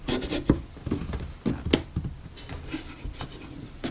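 Thin wooden panel being pushed and settled by hand into a wooden console frame: wood rubbing and scraping on wood, with a few sharp taps, the clearest about two seconds in.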